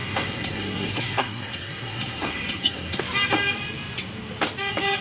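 Hand tool scraping the rubber of a truck inner tube around the puncture to roughen it for a patch, in short quick strokes about two a second. A vehicle horn sounds twice in the second half over a steady traffic rumble.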